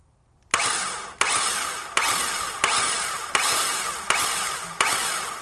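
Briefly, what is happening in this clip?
GM LS V8 being cranked over by its starter without firing, the valve cover off.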